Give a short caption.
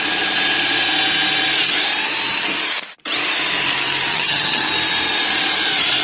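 DeWalt 20V cordless drill boring pocket holes with a stepped bit through a Kreg R3 jig into a wooden board.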